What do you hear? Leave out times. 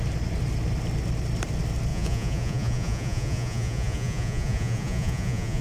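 Steady low rumble of a car driving on a wet highway, heard from inside the cabin: engine and tyre noise with no sudden events.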